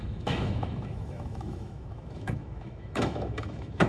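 Skateboard wheels rolling on concrete, with a few sharp clacks and thuds of boards hitting the ground; the loudest comes about four seconds in.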